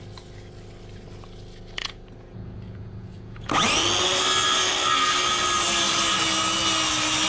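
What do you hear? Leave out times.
DeWalt cordless circular saw ripping lengthwise along a board.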